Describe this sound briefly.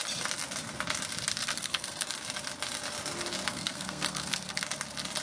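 Angle grinder with a flap disc grinding a steel knife blade.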